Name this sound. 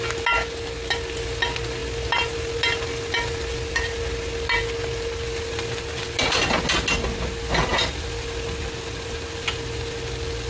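frying vegetables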